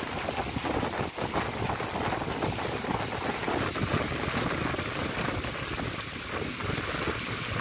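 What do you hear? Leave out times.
Heavy tropical downpour hissing onto pavement, road and parked cars, with strong gusts of wind buffeting the microphone now and then.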